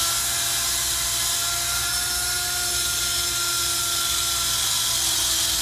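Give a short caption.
A handheld power tool working on rusty baler sheet metal.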